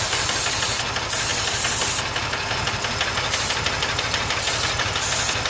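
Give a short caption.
Aerosol can of starting fluid hissing in several spray bursts.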